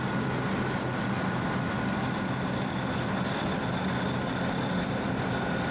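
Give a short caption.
John Deere 9550 combine running under load as it picks up and threshes swathed rye: its 8.1-litre PowerTech diesel engine and threshing machinery make a steady drone with constant humming tones.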